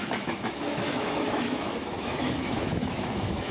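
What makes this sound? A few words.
train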